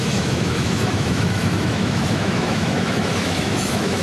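Union Pacific freight train of coal hopper cars rolling past, a steady rumble of steel wheels on the rails.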